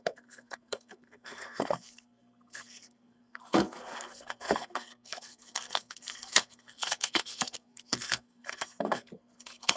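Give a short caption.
Cardboard hockey-card hobby box being opened by hand: a string of light taps and clicks with bursts of scraping and crackling as the box, its lid and its wrapping are handled and the inner box is slid out.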